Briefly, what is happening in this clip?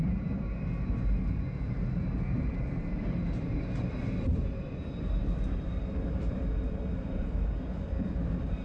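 Heard from inside a tram.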